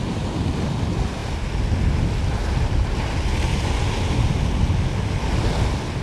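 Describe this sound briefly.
Heavy sea swell breaking and washing white over shoreline rocks, with strong wind buffeting the microphone; the rumble swells and eases with the waves.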